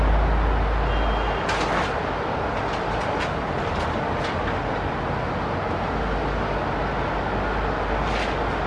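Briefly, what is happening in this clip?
Steady distant city traffic noise.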